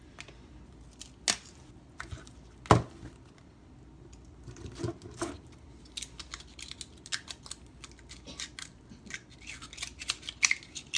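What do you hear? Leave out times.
An oyster knife clicking and scraping against brittle-shelled Virginia Eastern Shore oysters as they are shucked by hand.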